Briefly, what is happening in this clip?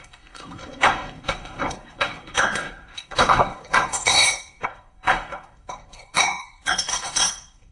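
Dishes and cutlery being washed by hand, clinking and knocking against each other in irregular clusters, some strikes with a short ring.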